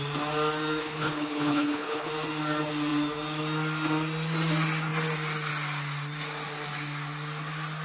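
Electric sander with 60-grit paper sanding a stained concrete fountain, wearing through the stain to give it a weathered look. The motor comes up to speed at the start, then runs with a steady hum under a gritty hiss of abrasion.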